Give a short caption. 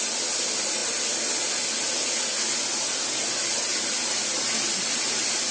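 Bathtub faucet running, a steady hiss of water pouring into the tub.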